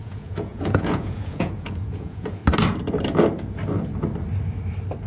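Scattered clicks, scrapes and knocks from a water supply hose coupling being hand-tightened onto a washing machine's inlet fitting, with the loudest knock about two and a half seconds in. A low steady hum runs underneath.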